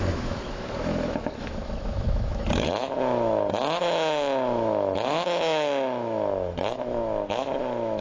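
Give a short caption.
Peugeot 206 with an aftermarket Magnaflow exhaust coming closer, its engine note falling as it slows.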